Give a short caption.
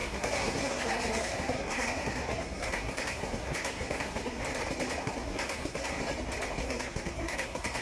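Locomotive-hauled passenger coaches rolling past close by.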